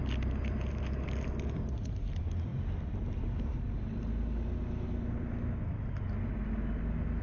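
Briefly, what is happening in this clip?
Fishing boat's engine running with a low rumble.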